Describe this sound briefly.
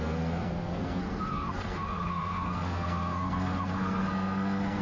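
Rotax racing kart's 125cc two-stroke engine running hard. Its pitch climbs and drops again and again as it revs up on the throttle and falls back.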